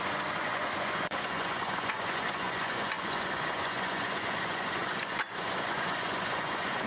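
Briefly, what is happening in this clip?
Wood lathe running while a gouge cuts into a spinning log blank with its bark on, roughing it round: a steady scraping hiss of the cut, broken by a few short sharp knocks.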